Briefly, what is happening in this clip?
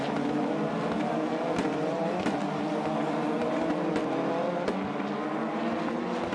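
Several open-wheel single-seater race car engines at high revs, their notes climbing and dropping again and again as the cars drive past one after another, overlapping.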